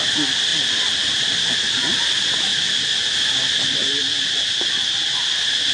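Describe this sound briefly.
Steady, high-pitched drone of an insect chorus, unbroken throughout. Faint low voices come and go beneath it.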